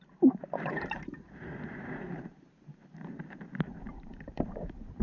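Underwater water noise heard through a submerged camera housing: uneven gurgling and rushing of water with scattered knocks and rubs, including a sharp knock about three and a half seconds in.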